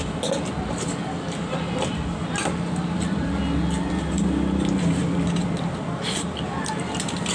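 Scattered light clicks and scrapes of a metal spoon against boiled scallop shells as the meat is scooped out, over a steady low hum.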